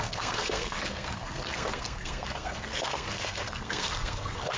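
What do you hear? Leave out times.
Lake water splashing and lapping irregularly against the hull of a sailboat moving through the water, over a steady low rumble.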